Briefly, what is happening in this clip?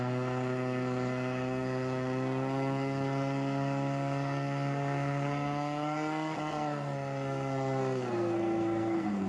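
Portable fire pump's engine running at high revs while pumping water from a tank out through the hose lines.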